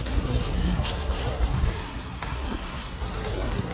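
Wind buffeting the microphone of a chest-mounted GoPro HERO7 Black while riding a bicycle, a steady low rumble with a few faint ticks.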